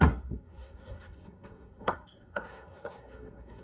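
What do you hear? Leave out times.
Household knocks and clatter.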